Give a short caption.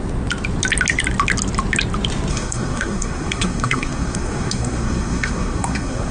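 Water trickling gently from a dragon-shaped spout into a shrine's chōzuya purification basin.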